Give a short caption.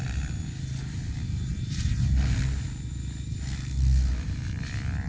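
Large electric RC helicopter, a Mikado Logo 690, flying aerobatics: rotor and motor noise rising and falling.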